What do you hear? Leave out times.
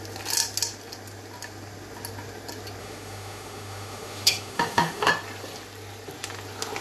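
Chicken keema sizzling in a pot while peas are added and a wooden spoon stirs them in, scraping and knocking against the pot in scattered sharp clicks. A steady low hum runs underneath.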